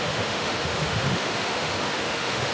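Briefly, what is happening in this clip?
Steady outdoor background noise, an even hiss-like rush, with a few faint brief tones over it.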